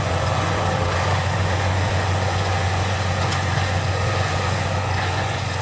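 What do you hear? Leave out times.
John Deere 6190R tractor's six-cylinder diesel running under load, driving an FAE hammer forestry mulcher that shreds woody debris.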